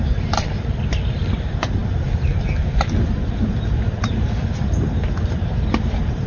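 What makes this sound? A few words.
wood fire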